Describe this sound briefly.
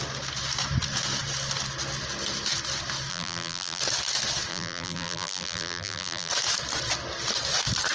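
Clear plastic bubble wrap crinkling and rustling in irregular crackles as it is unwrapped by hand from a new flashlight.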